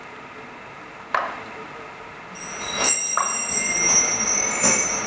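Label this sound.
knocks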